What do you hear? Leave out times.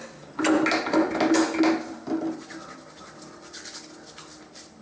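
Bathroom mixer tap running into a ceramic sink while hands are rinsed under the stream, with splashing.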